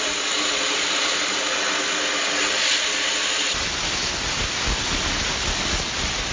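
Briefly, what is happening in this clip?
Sandblasting cabinet's air-fed blast gun hissing steadily as it blasts paint off tin toy parts, the hiss swelling and easing as the spray moves, over a steady hum.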